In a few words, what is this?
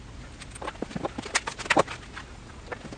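bike assembly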